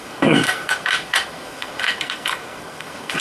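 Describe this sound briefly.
Scattered faint clicks and knocks from a compact studio lamp head and its stand being handled and turned, plastic and metal parts clicking against each other.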